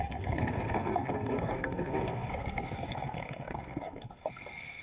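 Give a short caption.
Scuba regulator breathing underwater.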